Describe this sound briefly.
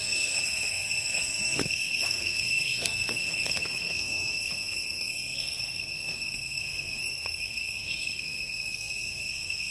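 Forest insects singing: one steady, high-pitched whine held at a single pitch, with faint short chirps now and then.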